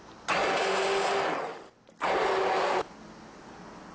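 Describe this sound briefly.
An immersion blender whirring in two short bursts in a large steel bowl of raw eggs, beating them. Later a cabbage wedge is shredded on a mandoline slicer in a quick run of rasping strokes.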